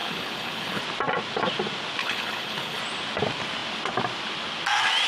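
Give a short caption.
Corded circular saw cutting wooden boards in two long cuts.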